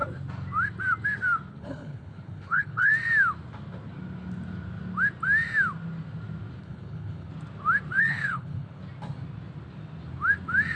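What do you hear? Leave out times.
Hill myna whistling.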